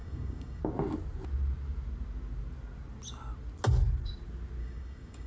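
Handling noises at a laptop desk: a few light clicks and taps and one heavy thunk about three and a half seconds in, over a low steady hum.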